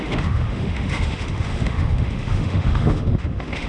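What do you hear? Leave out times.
Hardtail mountain bike rolling fast along a dirt forest trail: wind rushing over the microphone and tyre noise on dirt and leaves, with frequent knocks and rattles from the bike over bumps.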